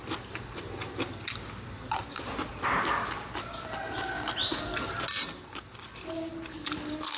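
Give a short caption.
Metal spoon and fork clinking and scraping on a ceramic plate while eating fried rice, in scattered sharp clicks with a few louder knocks.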